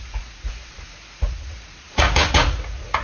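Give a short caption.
Silicone spatula stirring and scraping soft scrambled eggs in a nonstick frying pan, with light sizzling and many small ticks.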